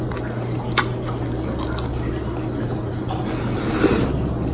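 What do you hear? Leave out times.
Close-up mouth sounds of a woman chewing rice, fish and noodles.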